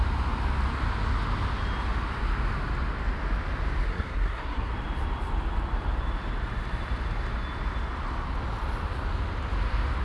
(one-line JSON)
{"title": "Grasweg, Kiel, Deutschland - Binaural soundwalk Kiel, Germany", "date": "2021-04-06 16:10:00", "description": "Binaural soundwalk in Kiel, Germany, 2021-04-06, pushing my bicycle from Grasweg to Gutenbergstraße, turned right to Eckernförder Straße, turned right following Eckernförder Straße for 1.7 km ending in an underground parking. Mostly traffic noise, @05:30 a very short and light hailstorm, occasionally slight wind rumble (despite wind protection), pedestrians and cyclists, birds (gull, black bird). Zoom H6 recorder, OKM II Klassik microphone with A3 power adapter and wind shield earmuffs.", "latitude": "54.33", "longitude": "10.12", "altitude": "31", "timezone": "Europe/Berlin"}